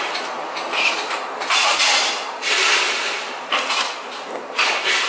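Empty plastic ice-cream pouch crinkling in short bursts as a hand works it against a cat's face. The loudest burst comes right at the start, and several more follow from about a second in.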